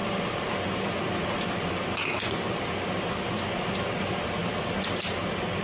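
Small clicks and taps of wires and small parts being handled on a workbench: a cluster of clicks about two seconds in and a few more near the end, over a steady background hum.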